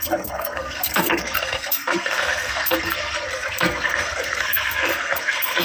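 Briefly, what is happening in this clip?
Water gushing from a hand pump's spout into a plastic bucket, a steady splashing hiss with a few sharp clicks from the pump.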